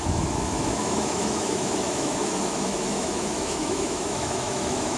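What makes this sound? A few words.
background noise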